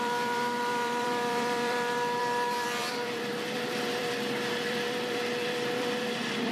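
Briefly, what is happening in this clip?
Stationary wood planer running under load as a board feeds through it: a loud, steady cutting noise with a whine of several tones.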